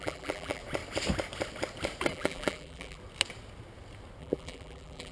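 Rapid, even mechanical clicking, about five clicks a second, which stops about three seconds in; a single sharp click and then a fainter one follow.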